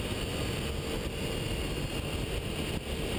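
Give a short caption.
Motorcycle riding along a road, heard from a camera mounted low on the bike: engine drone mixed with wind and road rush.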